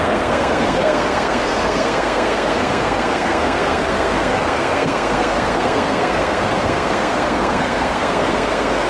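Shallow Class II river rapids: water rushing steadily over and between rocks.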